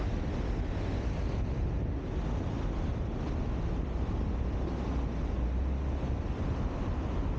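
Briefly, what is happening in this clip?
Steady wind noise on the microphone over the road noise of a vehicle driving, deepest at the low end, with no distinct events.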